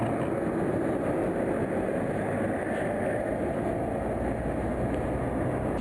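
Yellow Lisbon electric tram running along its rails, a steady running noise heard from on board.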